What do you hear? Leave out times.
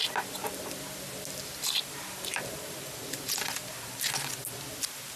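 Slime being worked by hand. First, thick yellow slime is pulled and torn apart with a run of crackling, tearing sounds.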